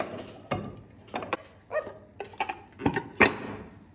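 A glass dish knocking and clinking against a serving tray, about half a dozen short knocks and clinks, some with a brief ring, as it is turned over and lifted off a set meat aspic.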